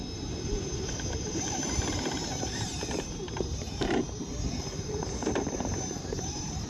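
Radio-controlled scale rock crawler's electric motor and geared drivetrain whining as the truck climbs a steep rock slab, with its tyres scrabbling and knocking on the stone now and then, over a steady low rumble.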